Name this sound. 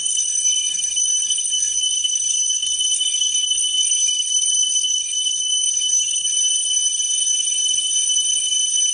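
insects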